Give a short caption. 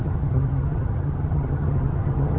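Steady low road and engine noise heard inside the cabin of a car driving at speed.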